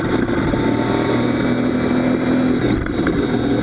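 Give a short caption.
Motorcycle engine running steadily while the bike is under way, its pitch rising and falling slightly with the throttle, recorded from a camera mounted on the bike.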